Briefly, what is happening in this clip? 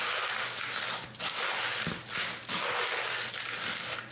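Golden Graham cereal pieces, dehydrated marshmallows and chocolate chips crunching and rustling against each other as they are stirred and tossed in a plastic mixing bowl to coat them in melted white chocolate. The crunchy rustle is nearly continuous.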